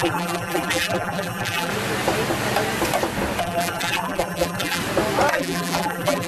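Metal spatula and tongs clinking and scraping against a large flat griddle (tawa), with irregular sharp clacks over a steady sizzle of food frying on the hot metal.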